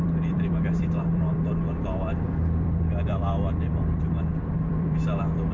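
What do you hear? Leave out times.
Car cabin at highway cruising speed: a steady, loud low hum of engine and tyre road noise that holds constant, with faint talking over it.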